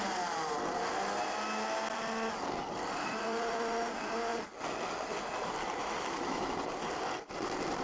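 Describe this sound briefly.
Electric countertop blender motor running on a jar of dry, waterless onion, tomato, ginger and garlic chunks.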